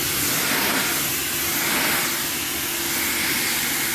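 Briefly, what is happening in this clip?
High-pressure washer jet from a self-service car wash lance spraying onto a car's paint and glass: a steady, loud hiss of water, with a low steady hum underneath.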